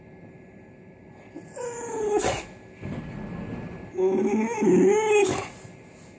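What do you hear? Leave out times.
White boxer dog whining at a cat in drawn-out, pitch-bending whines, begging for his ball back. The whines come in three goes.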